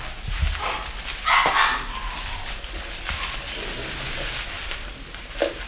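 Scottish Terrier puppies at play giving a few short yips, the loudest about one and a half seconds in.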